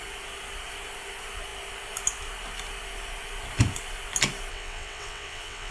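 A few computer mouse clicks, the two loudest about three and a half seconds in and half a second apart, over a faint steady hum.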